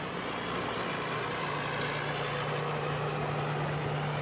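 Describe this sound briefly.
Rice combine harvester running under load while cutting and threshing rice.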